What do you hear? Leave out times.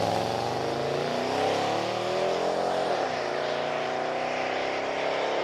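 TorqStorm-supercharged 2012 Ram 1500 pickup launching at full throttle down a drag strip: the engine revs climb steadily.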